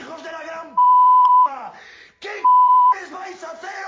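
Two loud, steady, high-pitched censor bleeps cut into shouted Spanish speech: a longer one about a second in and a shorter one near three seconds. They are bleeping out swear words.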